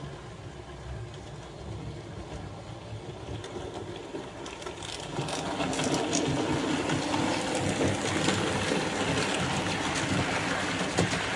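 Model railway steam locomotive and its coaches running on the track: a quieter rumble while the train is still in the tunnel, growing louder about five and a half seconds in as it comes out and passes close by.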